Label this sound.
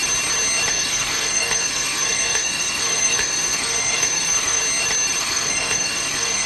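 alarm clock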